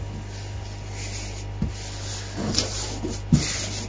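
Hands pressing and rubbing a freshly peeled sticker flat onto a smooth board: faint soft rubbing with a light tap a little past three seconds in, over a low steady hum.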